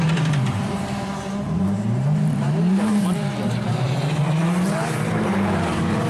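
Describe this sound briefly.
Rally car engine revving hard on an ice track, its pitch climbing and falling again and again through gear changes and lifts off the throttle.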